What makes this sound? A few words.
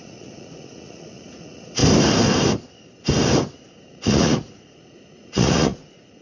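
balloon burner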